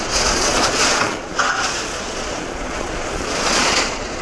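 Plastic vacuum-bag film crinkling and rustling as it is pulled and bunched off a mould, in surges, strongest about a second in and again near the end.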